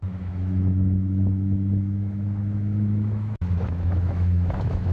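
Mini convertible driving with the roof down: the engine hums steadily under wind buffeting on the microphone. The sound breaks off for an instant about three and a half seconds in, then carries on with more wind noise.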